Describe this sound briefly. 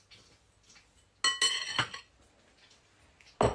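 A few sharp knocks and clatters.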